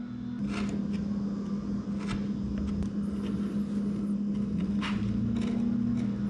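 A bench chisel pushed by hand, paring the end wall of a dado in a wooden board: a few short scraping cuts, clearest about half a second in and again past the middle. A steady low hum runs underneath.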